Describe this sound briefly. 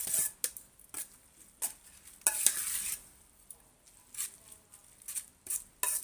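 Metal spoon stirring and tossing instant noodles in a stainless-steel mixing bowl: irregular scrapes and clinks of metal on metal, in short bursts with brief pauses between strokes.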